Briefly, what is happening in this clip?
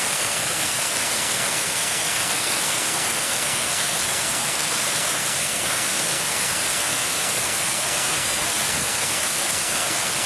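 White water pouring down a stepped cascade, a steady rushing hiss that does not change.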